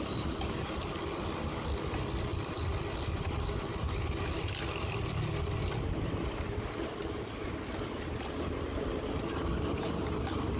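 Steady low rumble of wind on the microphone and road noise from a bicycle being ridden along a paved path, with a sharp click about halfway through and another near the end.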